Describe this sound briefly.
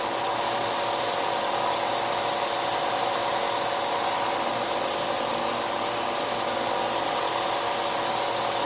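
Shop Fox benchtop belt-and-disc sander running steadily with a constant motor hum.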